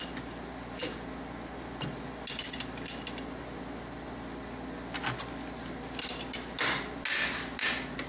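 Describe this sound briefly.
Scattered sharp metal clicks and taps of tooling being handled at the lathe.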